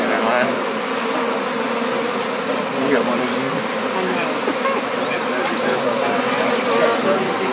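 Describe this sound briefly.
A swarm of honey bees buzzing close by: a steady hum of many bees at once, their overlapping pitches wavering but the overall level even throughout.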